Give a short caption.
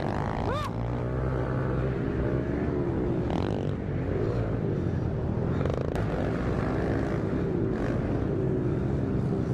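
Pit bike engines revving and running hard, the rider's own bike closest with several others around it; the pitch rises and falls with the throttle.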